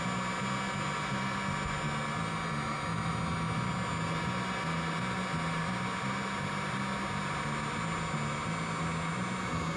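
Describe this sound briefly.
Heat gun running steadily, its fan blowing hot air with an even hum and whine, heating the plastic hull of a kayak to weld over a hole.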